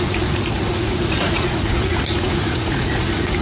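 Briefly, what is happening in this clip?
Fish pieces deep-frying in very hot oil in a wok.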